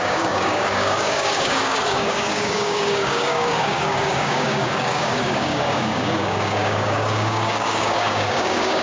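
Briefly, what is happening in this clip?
A field of Pro Late Model stock cars racing on an oval, several V8 engines running loud at once. Their pitch rises and falls as the cars pass and come off the corners.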